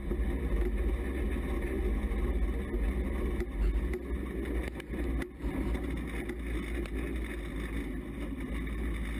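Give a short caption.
Hobby stock race car's engine running steadily at low speed, heard from inside the car with a heavy low rumble.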